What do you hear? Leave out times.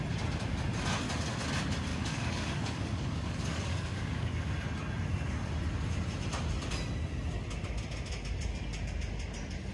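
Freight train of bogie tank wagons rolling past over a level crossing: a steady, loud rumble of wheels on rail with rapid repeated clicks as the wheels cross the rail joints.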